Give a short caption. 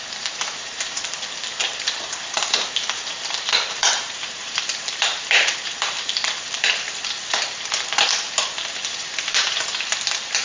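Three thin slices of bacon frying in a pan.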